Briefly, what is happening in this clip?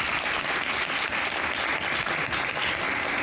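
A room full of people applauding, a steady patter of many hands clapping.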